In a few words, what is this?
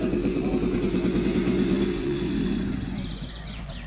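vehicle engine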